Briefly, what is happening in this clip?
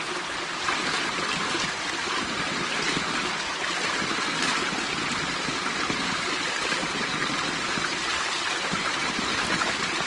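A thin jet of spring water pouring from a hillside bank and splashing steadily onto rocks.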